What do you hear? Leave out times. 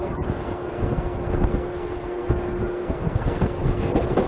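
Passenger express coach running at speed, heard from its open door: the wheels rumble and clatter on the rails, with the rush of passing air.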